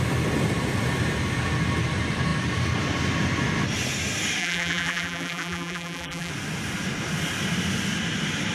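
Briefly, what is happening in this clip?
Steam locomotive sound for a small model tank engine shunting.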